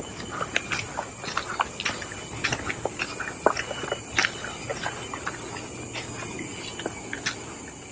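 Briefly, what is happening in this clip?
Footsteps on a dirt trail with dry leaves underfoot.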